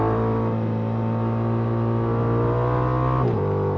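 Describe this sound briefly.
Yamaha MT-07's parallel-twin engine through a Danmoto aftermarket exhaust, heard onboard while riding.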